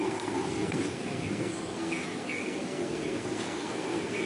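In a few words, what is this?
animal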